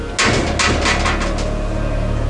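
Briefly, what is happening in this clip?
Top-loading washing machine lid being lifted, banging open with one sharp clack and a few rattling clicks just after. Before that come soft rustles of movement, and afterwards a low drone swells.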